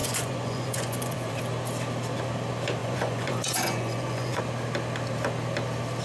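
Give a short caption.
Scattered small clicks and taps of plastic parts being handled by hand at an Epson L1300 inkjet printer's capping station and wiper blade, over a steady low hum.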